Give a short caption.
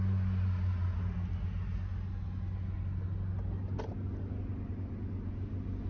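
Honda Civic wagon driving, heard from inside the cabin.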